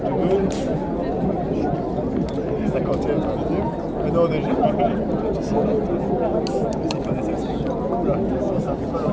After a long winter, it's the first real strong sunshine. I was curious to see the lake beach and make the detour. It was full of students taning, joking and drinking warm bad beers. This sound is an overview of the area.